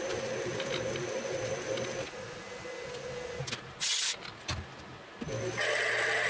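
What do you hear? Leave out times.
Metal lathe running with a steady hum while a boring bar cuts into a brass block in a four-jaw chuck.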